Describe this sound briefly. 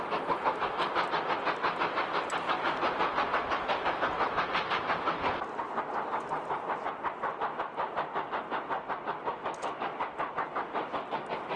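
Steam locomotive exhaust chuffing in a fast, even rhythm as the engine works hard up a steep grade. The sound changes abruptly a few times where the recording is cut.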